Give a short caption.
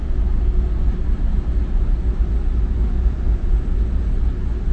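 Steady low rumble and hum of the car ferry MV Armorique's engines and machinery as the ship comes into port.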